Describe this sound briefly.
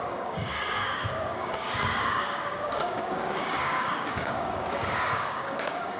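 Badminton rackets striking a shuttlecock in a fast doubles rally.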